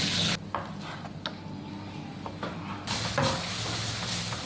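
Food frying in a pan while a spatula stirs it, with sizzling and scrapes and knocks of the utensil against the pan. The sizzle is loud at the start, drops away after about half a second to a few scattered clicks, and comes back in the last second and a half with a sharp knock.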